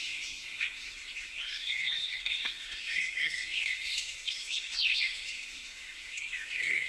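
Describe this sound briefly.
A busy chorus of songbirds chirping and trilling, many short high calls overlapping throughout.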